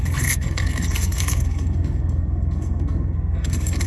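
Car engine idling steadily, a low rumble heard inside the cabin, with light rustling and small clinks of items being handled in the first second and a half and again near the end.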